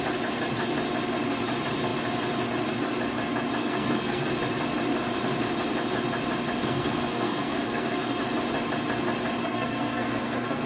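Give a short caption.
Metal lathe running steadily while a cutting tool turns a spinning metal hub, curling off chips, with a steady hum and whine from the machine.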